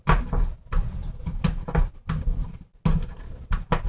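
Handling noise from an SC10 short course RC truck being worked on by hand: a string of irregular light clicks and knocks of plastic and metal parts as fingers work the screws and parts at the front shock tower.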